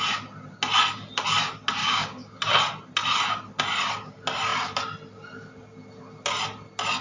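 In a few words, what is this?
spoon scraping pan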